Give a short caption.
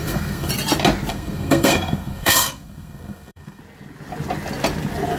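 A ladle knocking and scraping against an aluminium pressure cooker while chopped wax apple pieces are stirred: a few sharp clinks.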